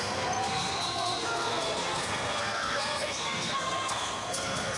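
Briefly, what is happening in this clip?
Echoing gym sound of a youth basketball game: basketballs bouncing on the hardwood floor amid many overlapping voices of players and spectators.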